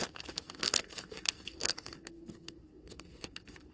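Crinkly printed plastic wrapper of a small eraser packet being torn open and unwrapped by hand: a cluster of loud crackles in the first second, then lighter, scattered crinkles that fade out.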